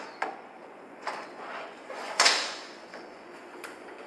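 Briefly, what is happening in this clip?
Clothes being tipped out of a plastic laundry basket into a top-loading washing machine: rustling fabric and light knocks of the basket.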